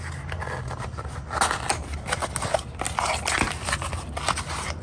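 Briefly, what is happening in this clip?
Small cardboard boxes being handled and opened, with paper and foam packing rustling and scraping and a few sharp clicks and taps.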